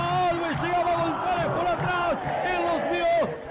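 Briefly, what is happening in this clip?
Radio football announcer's drawn-out goal scream.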